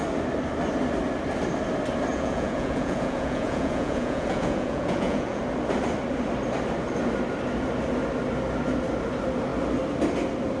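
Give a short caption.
Em-501-series (81-501/502/503) metro car pulling away from a station, heard from inside the car.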